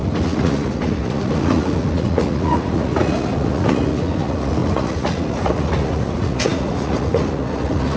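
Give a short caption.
Freight boxcars rolling slowly past, their wheels rumbling and clacking over the rail joints with repeated knocks.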